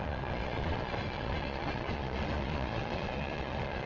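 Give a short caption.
2M62U twin-section diesel locomotive's two-stroke V12 diesel engines running under load as it hauls a freight train past, a deep steady drone. After the locomotive passes, the drone fades and the rolling clatter of freight wagons on the rails carries on.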